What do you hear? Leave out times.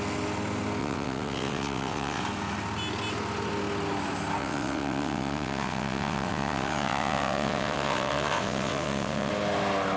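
Tractor-driven silage baler and bale wrapper running: a steady machine noise with several tones that drift up and down in pitch.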